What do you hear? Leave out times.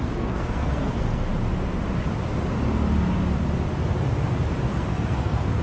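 Loud, steady rush of floodwater pouring over a dam spillway.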